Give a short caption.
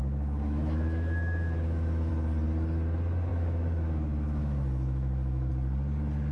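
Off-road 4x4's engine running under load while driving over dirt, pitch sagging and rising with the throttle.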